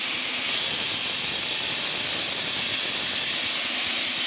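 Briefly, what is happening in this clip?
Water-cooled stone-cutting saw running in a factory: a steady hiss with a faint low hum under it.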